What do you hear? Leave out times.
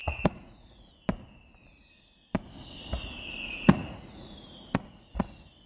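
Aerial fireworks display.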